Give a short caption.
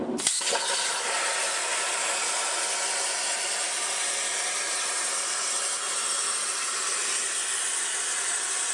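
PlasmaCam CNC plasma cutter cutting 2 mm 316 stainless steel sheet.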